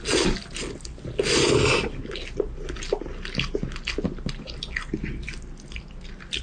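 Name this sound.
eating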